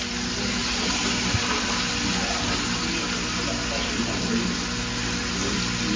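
Steak searing in a hot frying pan on the stove: a steady sizzle as the crust forms, with a faint low hum underneath.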